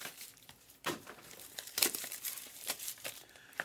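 Foil trading-card pack wrapper crinkling as it is handled, in scattered short crackles.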